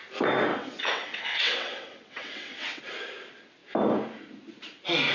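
Dumbbells knocking and being set down on a tiled floor, a few separate sharp knocks, mixed with hard breathing from the exertion just finished.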